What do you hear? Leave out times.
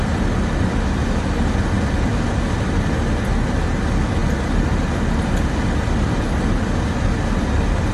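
Steady low rumble and hiss inside a car's cabin, from the car's engine idling, with a few faint ticks.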